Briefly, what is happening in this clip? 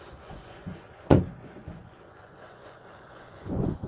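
A person's voice making a hummed engine noise for a toy truck being driven.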